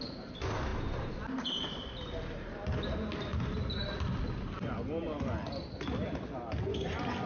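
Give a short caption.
Live basketball play on a hardwood gym court: the ball bouncing, short high sneaker squeaks, and voices calling out, all echoing in the large gym.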